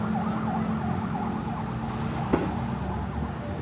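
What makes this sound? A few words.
siren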